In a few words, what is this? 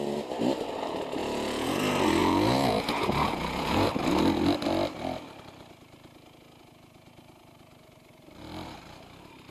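dirt bike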